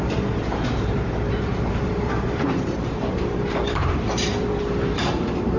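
Café room noise with a steady low hum, broken by a few knocks and clinks of dishes; the loudest is a sharp clatter about three and a half seconds in.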